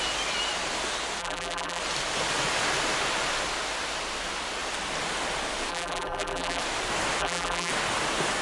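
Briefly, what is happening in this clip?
Ocean surf washing onto a beach.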